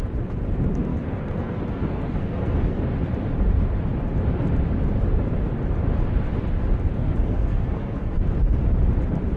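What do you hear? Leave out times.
Low rumbling of a volcanic vent erupting and fountaining lava.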